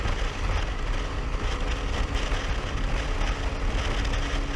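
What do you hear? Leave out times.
Suzuki Raider 150 motorcycle engine running at a steady cruise, its pitch drifting slowly up and down, under heavy wind buffeting on the microphone.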